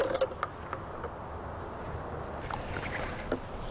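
Soapy bubble mixture sloshing and splashing as a hand stirs it in a plastic tub, with a few small sharp knocks at the start, then quieter.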